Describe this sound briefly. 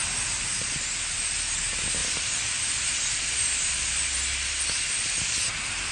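A huge flock of starlings in and over tall trees, thousands of birds chattering at once so that their calls blend into a steady, dense hiss. A low rumble runs underneath.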